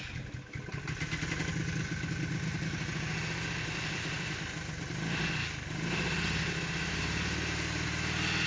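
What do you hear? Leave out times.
1972 Honda CT90's small single-cylinder four-stroke engine running on its first start after being revived from non-running, revved up several times.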